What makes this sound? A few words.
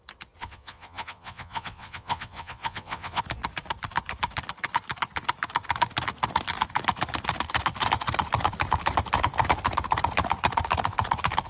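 horse hooves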